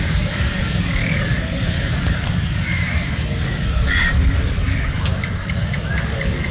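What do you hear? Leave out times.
Rural outdoor ambience: a steady high drone of insects, with scattered short bird calls over a low rumble.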